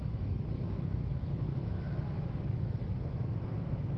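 Scooter and small motorcycle engines running at a crawl in jammed traffic, a steady low engine drone with no sharp events.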